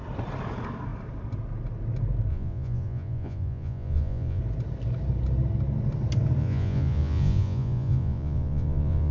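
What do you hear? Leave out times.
Car engine and road rumble heard inside a moving car, growing louder as it speeds up from walking pace to about 20 mph, with a few brief swells of louder noise.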